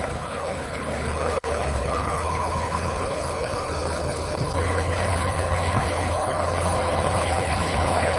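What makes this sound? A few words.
bulldozer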